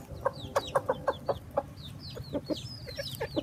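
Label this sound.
chickens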